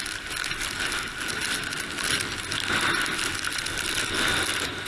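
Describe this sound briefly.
Mountain bike ridden fast downhill on a rough dirt track: tyres on the dirt and the bike rattling over bumps.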